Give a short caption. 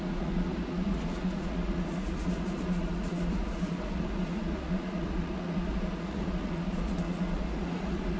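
Steady low electrical hum and hiss of background room noise.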